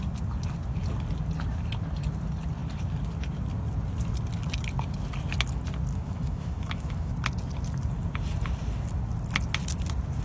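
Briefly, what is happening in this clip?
A dog chewing and gnawing on a slab of raw pork ribs.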